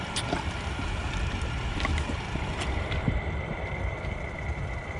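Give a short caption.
Horse drinking from an automatic waterer trough: scattered small clicks and water sounds from its muzzle at the water, over a steady low rumble.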